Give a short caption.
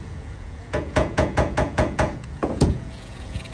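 A few clusters of sharp clicks and knocks.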